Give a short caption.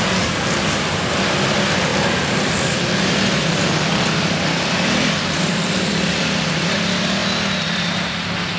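ATV engine running hard, its revs rising and falling as it is worked along the trail.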